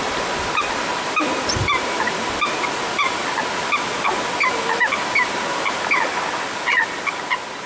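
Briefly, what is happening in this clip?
Birds calling over a steady wash of background noise.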